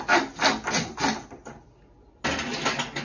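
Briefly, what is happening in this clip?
Stiff coaxial cable and plastic plumbing pipe being handled, the cable scraping and knocking against the pipe in quick rubs and clicks.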